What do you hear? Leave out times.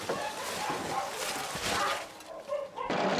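Farmyard birds calling.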